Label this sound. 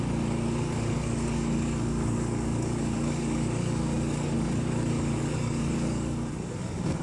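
off-road vehicle engine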